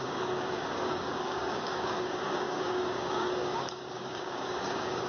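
Steady din of an indoor bumper-car rink: a constant hum over dense background noise with voices mixed in, and a brief click about three and a half seconds in.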